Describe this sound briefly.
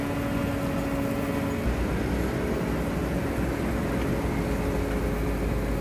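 Diesel engines of asphalt paving machinery (paver, dump truck, roller and skid steer) running steadily with a constant hum.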